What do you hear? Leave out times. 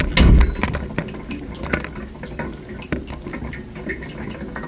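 Wash water from a Gorenje GS 53314 W dishwasher's spray arms spraying over the racks and dishes, heard from inside the wash tub as a loud, dense rushing.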